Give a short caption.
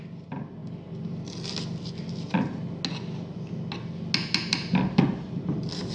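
Knife cutting an onion on a wooden cutting board: irregular knocks of the blade against the board with softer slicing and scraping between them.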